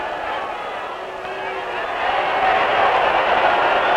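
Arena crowd noise from a wrestling audience: many voices murmuring and calling out, growing louder through the second half. It is heard through a thin, band-limited 1950s optical film soundtrack.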